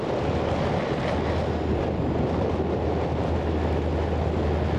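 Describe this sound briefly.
Jet engine noise from an Airbus A330-243, whose engines are Rolls-Royce Trent 700 turbofans, coming in to land: a high whine over steady engine noise as it passes close on final approach, continuing through touchdown and rollout.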